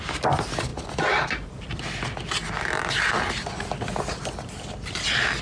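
Pages of a glossy paper photobook being handled and turned: a few sharp paper flaps and rustles, with a longer scraping rustle about two and a half seconds in.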